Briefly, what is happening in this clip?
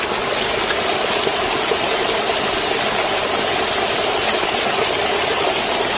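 Water from a waterfall running low in the dry season, pouring and splashing as a steady rush.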